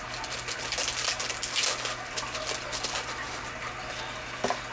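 Packaging crinkling and rustling with scattered sharp clicks as a small enamel phone grip (pop socket) is taken out of its package, the loudest crackles about two seconds in.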